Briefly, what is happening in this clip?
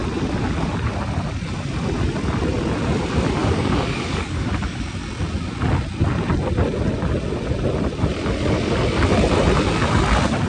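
Wind rushing and buffeting over the microphone of a motorcycle moving at road speed, with the rumble of the ride underneath.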